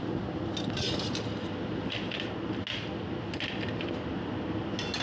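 Steel slotted spoon and wire-mesh fry strainer clicking and tapping against a ceramic plate while fried kachoris are moved about. The sharp taps come about once a second, with a quick run of clinks near the end.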